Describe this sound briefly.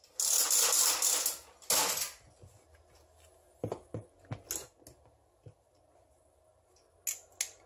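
Cordless hammer drill being taken apart by hand.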